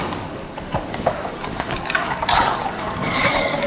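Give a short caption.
Marker drawing being wiped off a whiteboard: faint, uneven scrubbing strokes with a few small knocks and taps against the board.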